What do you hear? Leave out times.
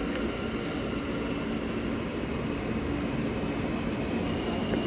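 An R160 New York City subway car running, heard from on board: a steady rumble of wheels on track with a low motor hum.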